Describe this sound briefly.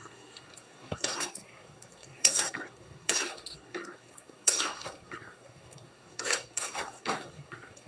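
A spoon stirring and scraping in a clay pot of thick gravy, making irregular sharp clinks and knocks against the pot.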